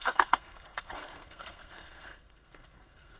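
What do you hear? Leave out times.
Rustling handling noise with a few sharp clicks.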